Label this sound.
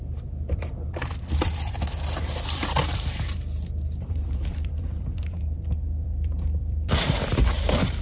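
paper towel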